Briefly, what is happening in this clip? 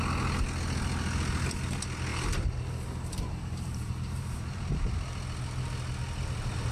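A vehicle engine running steadily: an even low drone, heard from inside the cab.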